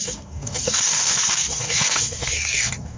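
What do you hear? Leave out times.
JG Golden Eagle M4 electric airsoft rifle firing on full auto.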